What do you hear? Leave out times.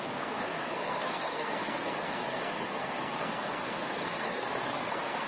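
Water pouring over a weir: a steady, even rush.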